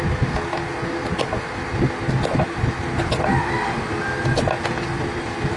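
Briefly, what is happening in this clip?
Small hammer tapping tiny nails through a paint brush's metal ferrule into its wooden handle.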